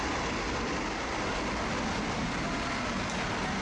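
Boeing 747's jet engines at takeoff power, a steady loud roar of jet blast.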